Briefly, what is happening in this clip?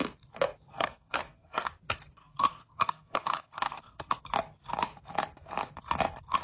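Dry, brittle white dessert being bitten and chewed.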